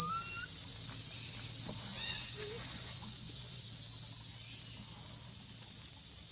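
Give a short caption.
Steady, loud, high-pitched drone of an insect chorus, such as cicadas, in dry forest.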